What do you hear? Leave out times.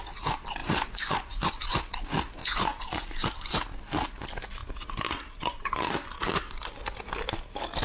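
A person biting and chewing hard ice.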